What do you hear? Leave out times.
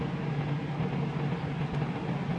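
A steady low mechanical hum and whir that holds unchanged throughout.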